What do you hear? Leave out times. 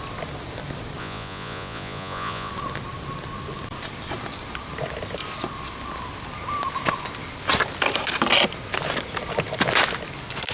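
Dry sticks and twigs snapping, a string of sharp cracks at irregular intervals, with the rustle and crackle of dry leaves being crumbled in the hands in the quieter stretches between.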